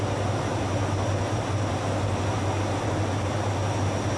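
Aircraft engines droning steadily inside the cabin in flight: a constant rushing noise with a low hum and a thin high whine.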